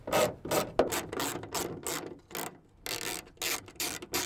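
Ratcheting screwdriver clicking in quick back-and-forth strokes, about three a second, with a short pause past halfway, as it undoes a truck tail light's mounting screw.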